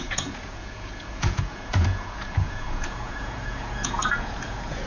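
Computer keyboard keys tapped a handful of times at an uneven pace while a short password is typed, followed by a quick pair of clicks near the end.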